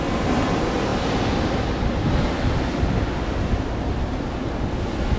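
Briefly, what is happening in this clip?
Wind buffeting the microphone over the steady rush of the open sea, a constant noisy roar with no clear events.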